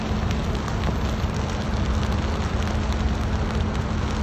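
Dry grass fire burning: a steady rushing hiss with scattered sharp crackles, over a low steady hum.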